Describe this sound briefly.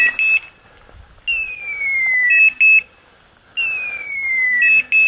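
Hunting dog's beeper collar sounding its point signal.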